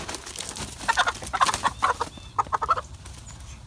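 Chickens squawking in a quick run of short, harsh calls between about one and three seconds in, as a rooster mounts a hen to mate.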